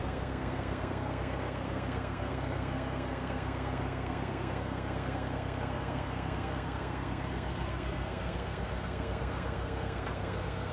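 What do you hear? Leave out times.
Kubota DC-93 combine harvester's diesel engine running steadily.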